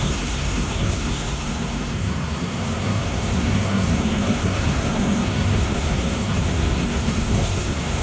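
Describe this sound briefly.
Metal dryer for wet-separated copper granules running: its electric motors give a steady low hum under a constant airy hiss, with no change in pace.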